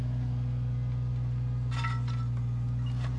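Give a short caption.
Mini excavator's diesel engine running steadily under load while its bucket digs into hard, compacted ground.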